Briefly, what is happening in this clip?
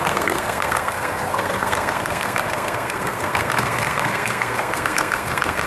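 HO scale model train, an electric locomotive hauling a rake of passenger coaches, running along the track.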